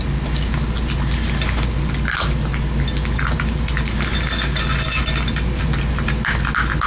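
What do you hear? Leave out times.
Boston Terrier puppy eating from a stainless-steel bowl: irregular chewing and crunching with occasional sharp clinks against the metal bowl, over a steady low hum.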